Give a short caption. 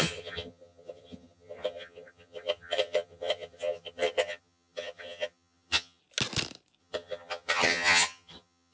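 Small plastic toy appliances being handled: sharp clicks and taps as a plastic battery cover snaps shut, a small screwdriver works a battery-compartment screw, and AA batteries are pressed into the compartment, with a few short stretches of scraping and rustling.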